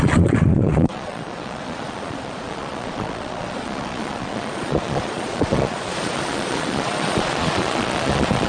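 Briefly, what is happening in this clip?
Muddy floodwater rushing fast in a torrent.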